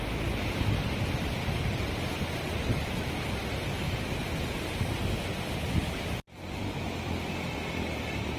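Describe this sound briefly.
Steady rushing of a mountain river.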